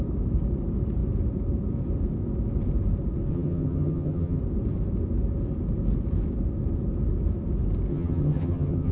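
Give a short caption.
Airliner's jet engines running steadily, heard from inside the passenger cabin as a constant low rumble with a steady hum over it, while the plane rolls along the runway.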